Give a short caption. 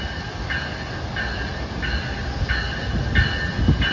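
NJ Transit commuter train of multilevel coaches approaching and passing close by.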